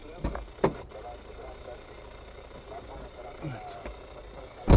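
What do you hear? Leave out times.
Low, steady rumble of a car heard from inside its cabin as it creeps slowly forward.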